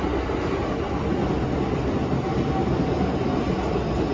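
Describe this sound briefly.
Keikyu New 1000 series (1500 subseries) electric train running, heard from inside the car.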